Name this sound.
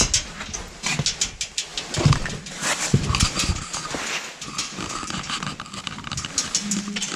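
footsteps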